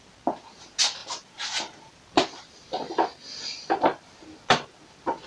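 Irregular hard knocks and scraping clacks, about ten of them, from a rola bola board rocking on its roller cylinder on a hard floor. Two sharper knocks stand out, one about halfway through and one near the end.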